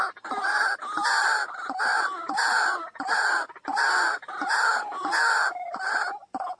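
White-breasted waterhen calling 'wak wak' over and over, about one and a half loud calls a second. Near the end the calling breaks into a quick run of short notes.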